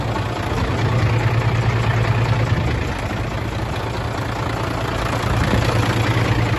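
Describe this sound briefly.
Hino Ranger dump truck's J08C inline-six diesel engine idling steadily.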